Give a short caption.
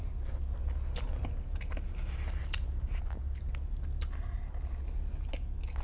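Close-up eating sounds: a person chewing food, with irregular small crunches and clicks, over a steady low hum.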